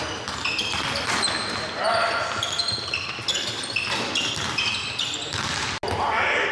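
Basketballs bouncing on a hardwood court, with short, high sneaker squeaks and players' indistinct voices in the gym.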